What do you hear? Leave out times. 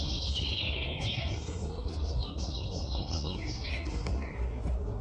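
Woodland songbirds singing: several birds with falling trills and runs of quick repeated high notes, over a steady low rumble.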